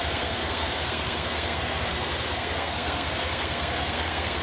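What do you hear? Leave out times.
GE Genesis P32AC-DM diesel locomotive running with a steady, low engine drone as the train rolls slowly alongside the platform and comes to a stop.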